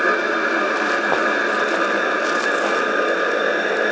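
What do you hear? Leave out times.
Electric motors and gearboxes of three G-scale model diesel locomotives, powered through the rails, running with a steady whine as they push a snowplow through snow.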